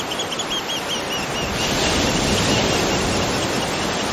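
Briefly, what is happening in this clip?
Steady rushing water.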